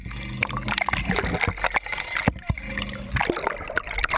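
Seawater rushing, gurgling and splashing over an underwater camera's housing just below the surface, with many sharp knocks and clicks against the housing and a low steady hum at times.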